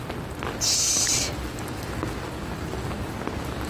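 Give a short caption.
Steady rain falling.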